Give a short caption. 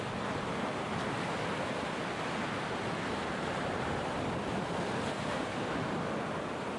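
Ocean surf: waves breaking and washing in a continuous rushing hiss that swells and eases slowly.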